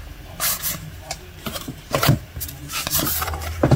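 Trading cards being flipped through by hand: soft swishes of card stock sliding past one another, with a sharper tap a little past halfway.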